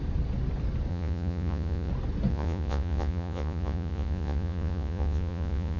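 A 2,000 kg light delivery truck driving slowly, a steady low engine rumble with road noise heard from the cab. A few light rattles or clicks come about two and a half to four and a half seconds in.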